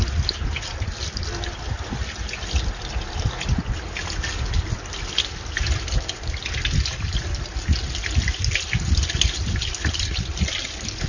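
Water trickling and splashing, with many small scattered clicks and knocks.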